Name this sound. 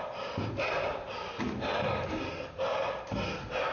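breathing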